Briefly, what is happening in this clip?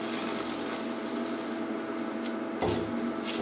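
High-voltage electrical discharge crackling and fizzing as it burns branching tracks through a salt-water-wetted mahogany board, powered by a 12 kV neon sign transformer, over a steady electrical hum, with a few louder snaps.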